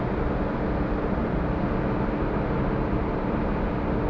Banqiao District, Taiwan - Exhaust air noise
Exhaust air noise, Binaural recordings, Sony PCM D50+ Soundman OKM II